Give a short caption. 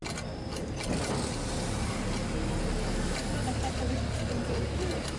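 Steady low rumble with a faint even whine from a small rail car running along its track.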